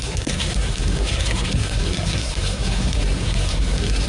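Steady low rumble of a car driving on a wet highway, heard from inside the cabin, with rain ticking on the windshield.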